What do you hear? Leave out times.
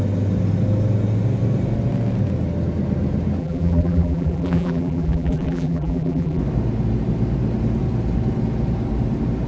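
Car engine and road noise heard inside the cabin while driving: a steady low rumble whose engine note shifts a few times.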